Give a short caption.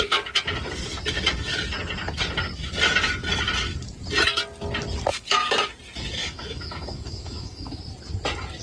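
A metal wok being set on a wood-fired stove and handled, with scattered clinks and knocks of metal on metal over a steady low rumble.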